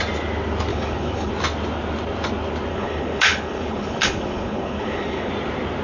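Two sharp plastic clicks about a second apart, from a MacBook Pro's white power adapter being handled, over a steady low hum.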